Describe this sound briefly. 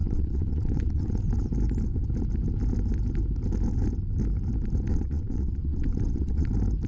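Steady rumble of wind and tyre noise on a bicycle-mounted camera's microphone while riding a rough trail, with small rattles and knocks throughout.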